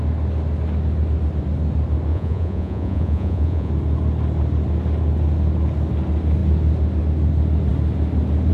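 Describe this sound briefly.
Tugboat engine running with a steady low throb while it moves a barge, growing louder as the boat draws closer.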